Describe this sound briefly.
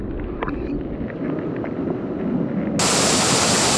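Steady rushing of flowing stream water.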